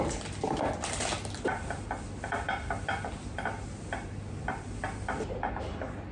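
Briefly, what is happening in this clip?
Plastic cookie packet crinkling as crushed Oreo cookies are shaken out of it into a glass dish, with many small crackling clicks. Further rustling follows.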